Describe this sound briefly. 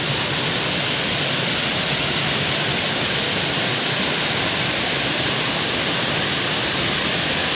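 Waterfall pouring over rock into a pool.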